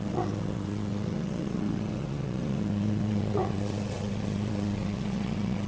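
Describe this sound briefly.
Small gasoline lawn mower engine running steadily.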